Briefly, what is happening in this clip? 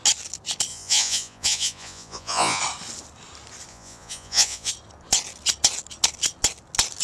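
Blast Match ferrocerium-rod fire starter struck repeatedly: runs of quick, sharp rasping scrapes with short pauses between them. The strikes are not lighting the pine-needle tinder.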